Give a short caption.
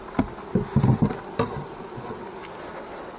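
Honey bees humming steadily around an open hive, with wooden knocks and bumps from the hive box and frames being handled.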